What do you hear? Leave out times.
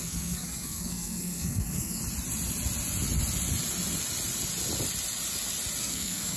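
Raw beef patties sizzling on the hot steel griddle top of a propane gas griddle: a steady, even hiss over a low rumble.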